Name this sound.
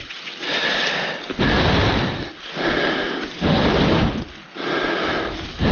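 breathing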